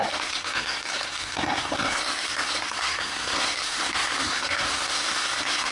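Buttered rice, egg and vegetables sizzling in a wok as they are stirred and scraped together, with scattered sharp clicks of the utensil against the pan.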